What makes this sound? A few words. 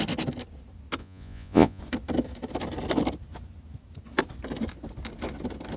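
ratchet wrench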